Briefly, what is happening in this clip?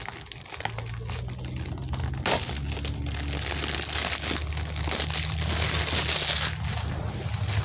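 Plastic shrink wrap being torn and peeled off a DVD case.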